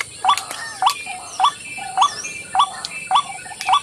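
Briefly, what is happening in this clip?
White-breasted waterhen calling.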